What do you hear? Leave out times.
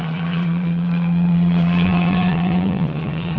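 A rally car goes by loud and close, a rough engine-and-gravel noise.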